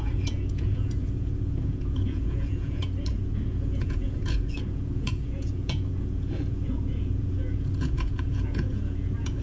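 A knife and fork clicking and scraping against a ceramic plate while cooked liver is sliced, in many short irregular clinks. A steady low hum runs underneath.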